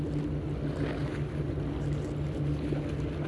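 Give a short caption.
Steady, unchanging low drone of a boat engine over the wash of water.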